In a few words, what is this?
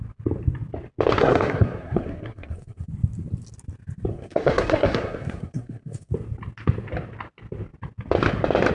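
fireworks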